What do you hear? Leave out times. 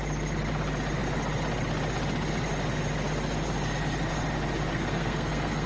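Transport helicopter running steadily on the ground: a constant whine over an even drone, with no change in pitch or level.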